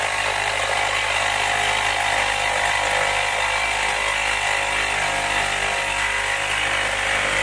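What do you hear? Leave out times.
Reciprocating saw (Sawzall) cutting through old wood framing where a large spike or rod is fastened: a few short trigger stabs.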